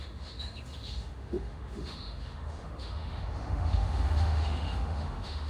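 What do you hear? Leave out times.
Small birds chirping intermittently in the background over a steady low outdoor hum.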